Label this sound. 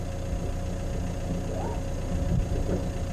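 car engine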